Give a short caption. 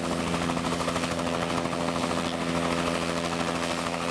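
Medical helicopter running on the ground with its main and tail rotors turning: a steady, unchanging drone of engine and blades.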